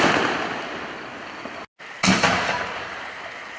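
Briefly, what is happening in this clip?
Fireworks from a 'Total Destruction' cake of 5-inch canister shells going off.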